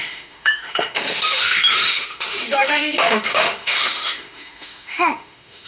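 Small stainless-steel bowls and spoons clinking and clattering irregularly as they are set down and handled on a hard tiled floor.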